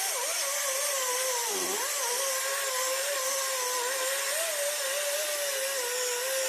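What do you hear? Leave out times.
Handheld power tool working on the cast-iron deck of a bare 5.0L Ford V8 block, cleaning it ahead of an acid wash.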